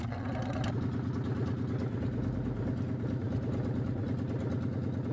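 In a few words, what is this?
motorcycle engine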